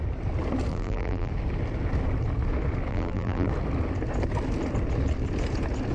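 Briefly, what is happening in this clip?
Mountain bike riding a dirt trail: tyre noise and the bike rattling over rough ground, with wind buffeting the microphone.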